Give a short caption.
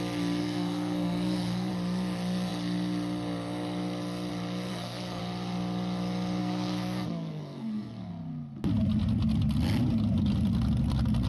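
Mini pulling tractor engine screaming at full throttle under load as it drags the sled.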